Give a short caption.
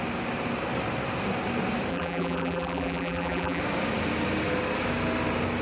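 Truck engine running steadily while its hydraulic hook-lift arm lowers a large container, with a steady high whine over it and the engine pitch wavering slowly as the load changes.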